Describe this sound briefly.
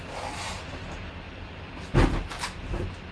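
A few dull knocks and clunks of objects being handled.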